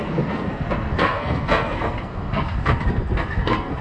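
Alpine coaster sled running along its metal rail track: a steady low rumble with repeated clacks from the wheels on the rails.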